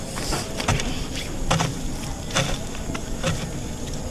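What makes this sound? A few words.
rustling vegetation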